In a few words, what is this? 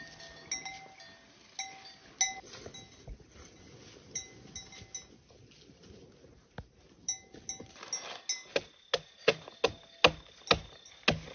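machete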